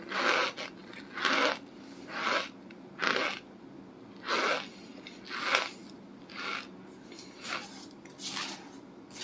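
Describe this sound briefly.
Chunks of compressed cornstarch being bitten and chewed.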